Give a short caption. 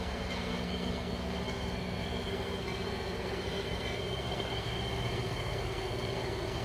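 MARC GP39H-2 diesel locomotive pulling in and standing close by. Its engine drones steadily.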